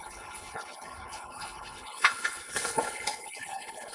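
Beef trotters and onions sizzling in oil in a pressure cooker. From a little after one and a half seconds in, a metal spoon knocks and clinks against the pot several times as stirring begins, with the sharpest knock at the first strike.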